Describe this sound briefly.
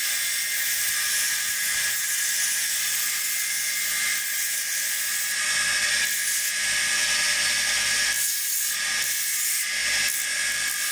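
Belt sander running with a steady high whine, its abrasive belt hissing against a rosewood walking-stick handle that is pressed to it for shaping.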